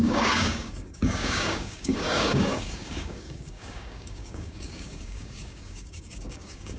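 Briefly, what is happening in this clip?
A blade scraping dry, cracked callus off a heel.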